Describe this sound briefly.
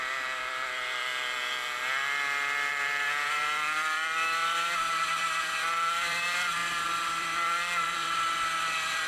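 100cc two-stroke racing kart engine heard from on board, running at high revs. Its pitch falls and climbs again several times as the kart slows into corners and accelerates out.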